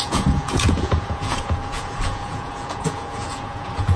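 Handling and rustling noises, with a cluster of soft knocks in the first second and a half and a low thump near the end, over a faint steady tone.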